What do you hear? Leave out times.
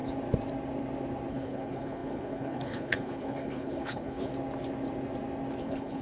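Steady low hum with a few faint ticks and rustles of gloved hands handling a laptop charger's cord and sliding heat-shrink tubing onto it.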